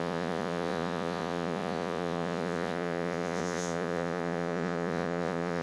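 Inverter welding machine switched on and running, giving a steady hum with a constant low tone underneath. A brief light rattle about three seconds in as the meter probes are moved.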